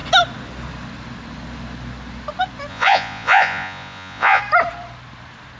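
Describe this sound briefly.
Small dog barking in sharp, high-pitched barks.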